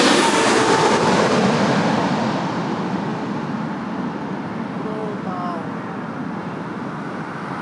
Manchester International Airport - Ringway Road
On Ringway Road, facing runway 23R.
Greater Manchester, UK, 21 September 2010